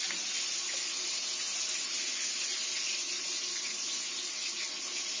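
Hot oil sizzling steadily in a deep-frying pan of cornflour-marinated prawns, an even hiss with no breaks.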